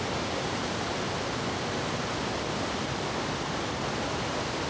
Nanshi River, 烏來區烏來里 - Sound of waterfall
Facing the waterfall, Traffic sound, Birds call
Zoom H2n MS+ XY
New Taipei City, Taiwan, 5 December 2016, ~09:00